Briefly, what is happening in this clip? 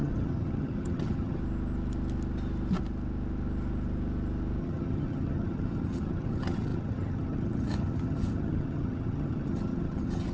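Chainsaw running at high revs, its pitch sagging and recovering again and again as it works through wood.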